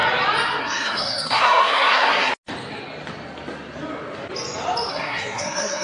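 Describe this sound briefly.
Live basketball game sound echoing in a gym: the ball dribbling and bouncing, sneakers squeaking in short rising and falling chirps on the hardwood, and players' voices calling out.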